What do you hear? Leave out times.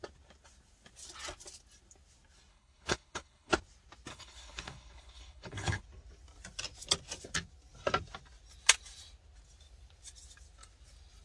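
Hands handling fittings inside a car: a scattered series of sharp clicks, knocks and light rattles as panels and plastic parts are set in place.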